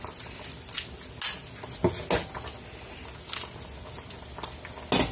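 Metal ladle clinking against a stainless steel pan and a ceramic bowl while soup is ladled out. Several sharp clinks, the loudest about a second in; one near the end rings briefly.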